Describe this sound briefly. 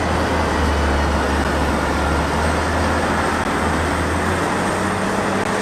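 Diesel engines of wheel tractor scrapers working hitched in push-pull pairs, a loud steady drone. The low engine note swells and eases several times as they load and haul.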